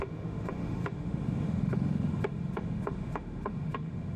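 A knife chopping watermelon, about nine sharp strikes, irregularly spaced, three in the first second and six in quicker succession in the second half.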